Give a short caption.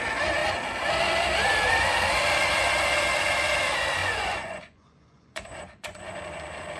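Electric Traxxas Slash RC truck running on a roller run table: its motor whines and its tires spin the steel rollers.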